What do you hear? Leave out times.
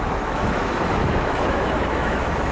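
Steady low rumble of open-air street ambience in a cobbled town square, with faint distant voices.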